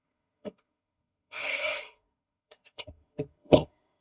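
A rotary cutter slices once through the layered cotton quilting fabric on a cutting mat, a short rasp. Then come several clicks and knocks as the acrylic ruler and the cutter are set down on the mat; the last knock is the loudest.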